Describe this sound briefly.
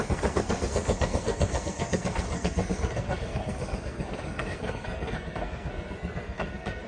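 Ivatt Class 2 2-6-0 steam locomotive working its train past, its exhaust beating in a rapid, even rhythm with clanking of the running gear and coaches.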